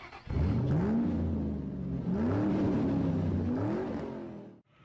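A car engine revved three times, each rev rising in pitch and falling back, then cutting off suddenly near the end.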